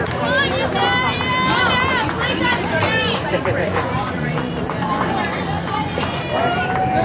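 Several overlapping voices chattering and calling out from around a softball field, with a couple of short sharp knocks.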